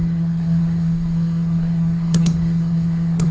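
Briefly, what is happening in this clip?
About eight scattered single clicks of a computer mouse and keyboard, over a steady low electrical hum.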